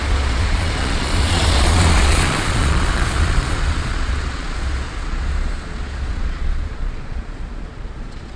Brussels, Rue Capouillet, résidence Cassiopée
Saint-Gilles, Belgium, September 2011